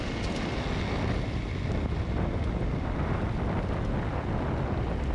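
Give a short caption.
MetroboardX electric all-terrain board rolling steadily over a gravel and dirt trail, its pneumatic tyres crunching, with heavy wind buffeting the low-mounted microphone. A thin high whine from the belt-drive motor fades in and out.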